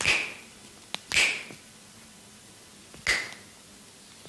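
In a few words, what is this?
finger snap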